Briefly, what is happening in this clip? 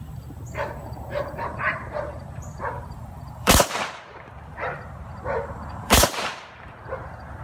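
A 9mm Glock pistol fitted with a Wilson Combat match-grade barrel, fired in its first test shots at a slow, even pace.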